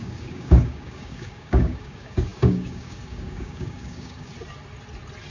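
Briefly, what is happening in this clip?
Squid simmering in adobo sauce in a pan, giving a steady bubbling hiss.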